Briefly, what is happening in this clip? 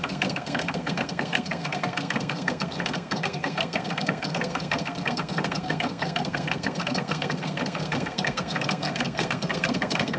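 Early Märklin toy hot air (Stirling) engines running.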